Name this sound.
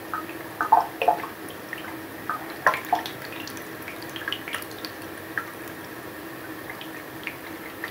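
water drip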